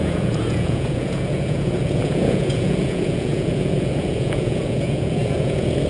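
Steady low engine drone, with a few faint clicks.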